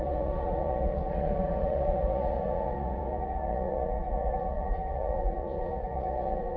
Altstadt-Süd, Köln, Deutschland - Cologne, Deutzer Brücke, inside the bridge
Inside the first hall of the bridge. The sound of a mechanic installation by the artist group "Therapeutische Hörgruppe Köln" during the Brueckenmusik 2013.
soundmap nrw - social ambiences, art spaces and topographic field recordings/